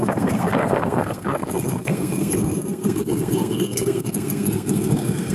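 Yamaha V-Max trike's V4 engine idling steadily.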